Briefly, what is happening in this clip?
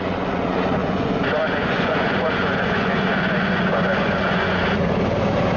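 NH90 NFH twin-turbine helicopter hovering, its main rotor giving a steady, fast blade beat over the turbine noise.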